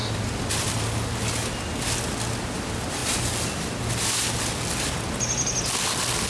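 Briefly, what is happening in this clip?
Sneakers burning: the flames hiss steadily with scattered crackles and pops.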